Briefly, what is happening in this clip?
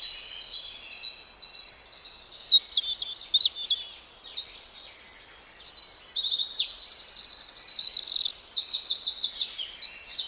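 Several songbirds singing at once.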